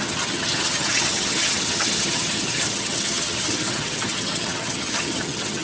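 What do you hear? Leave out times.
Strips of venison sizzling in a hot wok as a liquid seasoning is poured over them, over a steady low hum.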